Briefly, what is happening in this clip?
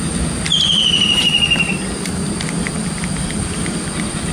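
A repeated animal call from the streamside forest.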